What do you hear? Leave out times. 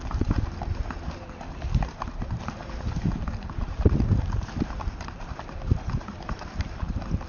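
Hoofbeats of a ridden mare moving at a quick, short-stepping gait on a packed sand track, in a rapid, even rhythm. A few louder low rumbles come and go.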